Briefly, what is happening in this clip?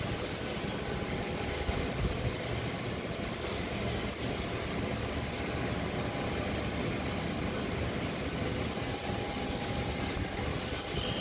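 Steady airport apron noise around a parked Boeing 737 airliner at the gate: a continuous low rumble with a faint steady whine above it, and no sharp events.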